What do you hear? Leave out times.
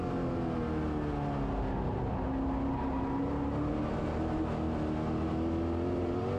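Street stock race car's engine, heard from inside the cockpit, running hard around the oval: the revs climb.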